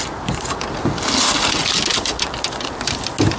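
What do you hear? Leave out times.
Twin-wall polycarbonate sheet being handled on a workbench: irregular crinkling, rustling and light taps as the plastic flexes and is turned over.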